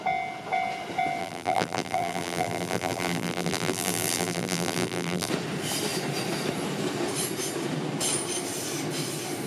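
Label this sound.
crossing bell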